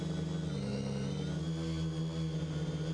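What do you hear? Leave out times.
An X525 quadcopter's four brushless outrunner motors spinning 10x4.5 slow-fly props, giving a steady multi-tone drone in flight. The pitch shifts briefly a few times as the throttle changes.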